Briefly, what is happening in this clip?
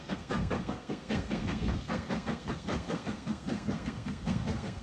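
LMS Stanier Black Five steam locomotive 5428 working hard on approach.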